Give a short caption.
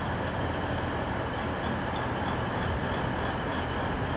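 A train running through the station.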